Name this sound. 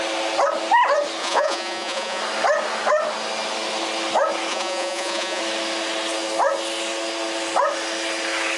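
dog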